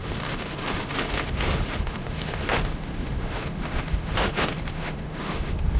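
Cardboard packaging being handled while a box is opened: a few short scrapes and knocks over a faint background hiss.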